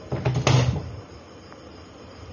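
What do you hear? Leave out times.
Front-loading washing machine door being handled.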